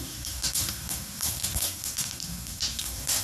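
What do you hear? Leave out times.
Mustard seeds popping and crackling in hot oil in a clay pot.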